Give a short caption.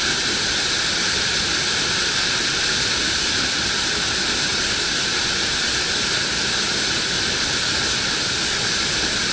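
Waterfall pouring into a shallow rock pool: a steady hissing rush of falling water.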